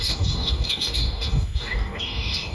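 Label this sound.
bird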